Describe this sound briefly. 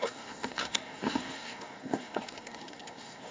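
Soft scattered clicks and rustles of sleeved Pokémon trading cards being handled.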